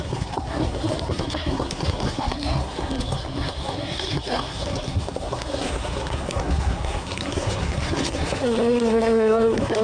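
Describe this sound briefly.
Horses' hooves clip-clopping in an uneven patter as they walk along the road, over a low rumble of outdoor noise on the phone's microphone.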